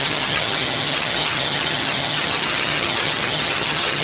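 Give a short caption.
Waterfall rushing steadily.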